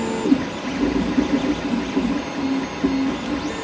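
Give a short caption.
Creality CR-X 3D printer's stepper motors whining as the print head moves, the pitch shifting quickly while it prints.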